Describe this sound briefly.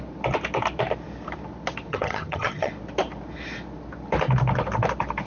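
Keystrokes on a computer keyboard, typed in several short runs with pauses between.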